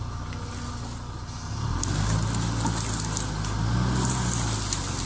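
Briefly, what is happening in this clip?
Opel Frontera 2.0i's four-cylinder petrol engine idling with a steady hum.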